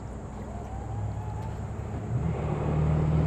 Meramec River, Sullivan, Missouri, USA - Meramec River Jon Boat
It is to be expected that if you float an Ozark stream in the summer on the weekend you will have no peace. Sunday is family day on the rivers and things are a bit tamer. In this recording you can hear a jon boat slow down for a family with small children strewn across the river on giant inflatable pool toy animals. It then speeds up passing me though I have knowingly stopped my packraft on a sandbar. This is all followed by a pickup truck overtaking a car on the two lane highway above the river. Note shouts of appreciation for the boat’s wake and the aggressive driving.
Missouri, United States, 21 August 2022, 11:40